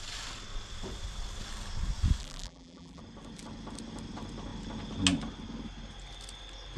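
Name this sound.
grinding wheel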